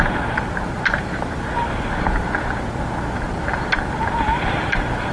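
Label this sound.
ski poles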